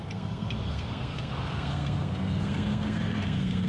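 A bus engine approaching and growing steadily louder, its hum rising slightly in pitch, heard from inside a car.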